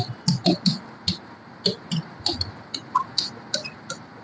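Felt-tip marker writing on a writing board: a faint, irregular run of small clicks and taps, about three or four a second, as the tip strikes and lifts off the surface between strokes.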